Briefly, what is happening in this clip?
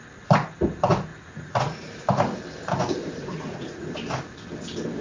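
A kitchen knife chopping on a plastic chopping board.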